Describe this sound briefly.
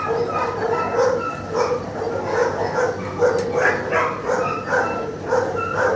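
Many dogs in shelter kennels barking continuously, short barks and yips overlapping with no break.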